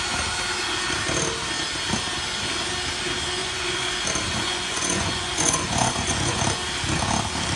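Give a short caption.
Electric mixer running steadily at speed with a constant motor hum, its beaters whirring through sponge cake batter in a bowl with an uneven, churning wash of noise.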